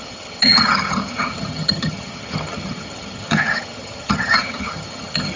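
Kitchen utensils tapping and scraping against a ceramic bowl and glass canning jars while foam is skimmed off grape juice: one sharp click about half a second in, then a handful of softer taps and scrapes.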